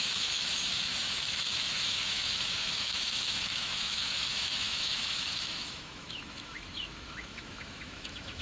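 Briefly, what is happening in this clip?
Meat and sliced onion, carrot and tomato sizzling in sunflower oil in a frying pan over a campfire, a steady frying hiss.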